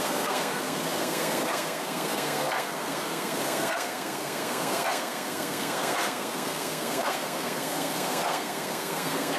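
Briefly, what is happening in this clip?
Modified Planeta sheetfed offset press running on metal sheets.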